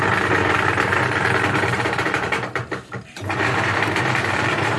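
LG twin-tub washing machine's wash motor and pulsator gearbox running with a loud rumble. It stops briefly about three seconds in and starts again. The owner puts the rumble down to worn pinion gears in the pulsator gearbox, which he says needs replacing.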